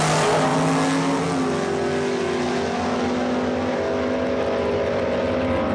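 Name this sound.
race car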